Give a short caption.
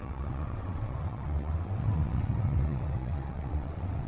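Cobra low-floor tram approaching and slowing into the stop.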